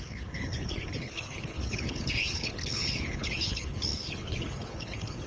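Birds chirping and calling again and again over a steady low rumble.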